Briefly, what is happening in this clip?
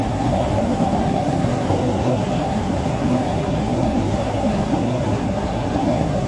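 Steady engine and airflow noise inside the cabin of a Boeing 767-300ER in flight, heard from a window seat over the wing.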